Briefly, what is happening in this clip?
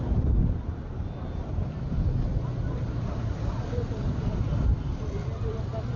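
Roadside street sound: vehicles running and passing as a steady low rumble.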